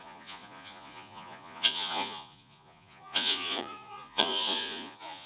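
Metal spatula stirring a wet vegetable-and-chicken filling in a metal wok. The blade scrapes sharply against the pan about five times, with the liquid sloshing between strokes, as the filling is cooked down until its liquid evaporates.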